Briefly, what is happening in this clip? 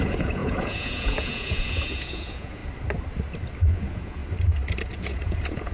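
Scuba diver's regulator breathing, recorded underwater.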